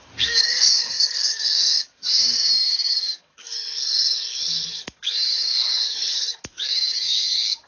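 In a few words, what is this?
piglet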